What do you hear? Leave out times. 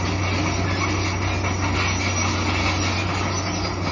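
Crawler bulldozer's diesel engine running steadily under load, with its steel tracks squealing and clanking as it pushes crushed stone.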